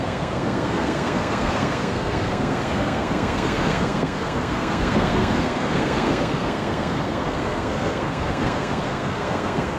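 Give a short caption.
Whitewater rapids at high water rushing steadily around a kayak, with water and wind buffeting the microphone.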